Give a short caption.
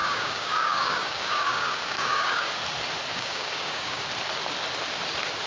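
A crow cawing.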